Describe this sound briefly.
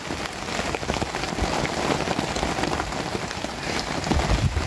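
Steady rain falling on a tarp shelter, a dense hiss made of countless fine drop-clicks, with a few short low thumps now and then.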